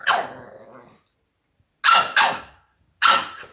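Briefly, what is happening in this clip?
Pug barking.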